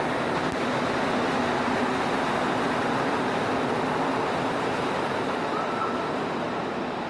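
Subway train running past the platform at speed: a loud, steady rumble with a low hum.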